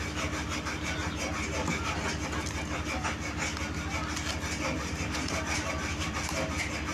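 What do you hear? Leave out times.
A knife blade scraping the contacts of a small massager switch to clean them, in repeated light scraping strokes.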